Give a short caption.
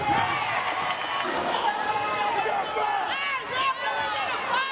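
Live sound of a basketball game in a gym: the ball being dribbled on the hardwood floor, over a steady din of crowd voices talking and shouting.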